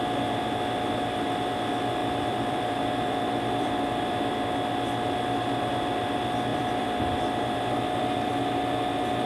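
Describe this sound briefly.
Steady background hum with a faint hiss, several fixed tones over an even noise, as from an electrical appliance or motor running in the room.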